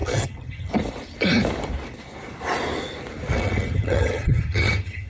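A man breathing hard after a set of weighted push-ups, with several heavy exhalations and gasps. A low thump comes about four and a half seconds in, the loudest sound.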